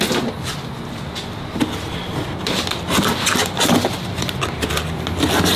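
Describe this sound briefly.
Cardboard boxes being handled and pulled open.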